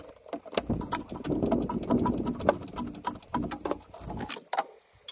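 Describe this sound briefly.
Hand tools and metal parts being handled at a clutch master cylinder.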